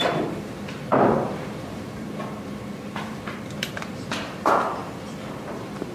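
Knocks and thuds from a freestanding stage prop door being pushed open and left swinging, with offstage bumps. The loudest thud comes about a second in and another about four and a half seconds in, with a smaller knock near the start and a few light clicks between.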